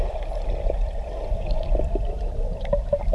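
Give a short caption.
Sea water heard through an underwater camera: a steady low rush and churn of water, with scattered sharp clicks and a few faint high tones.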